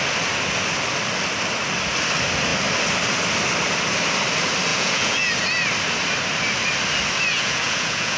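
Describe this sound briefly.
Ocean surf washing steadily onto a sandy shore: a continuous rushing hiss of breaking waves.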